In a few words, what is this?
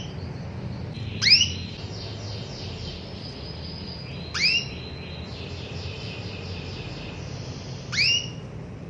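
canary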